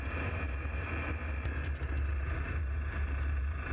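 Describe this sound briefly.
Aeroplane engine and propeller droning steadily in flight.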